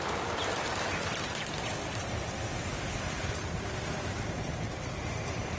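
Steady outdoor city ambience: a low, constant traffic rumble under an even hiss.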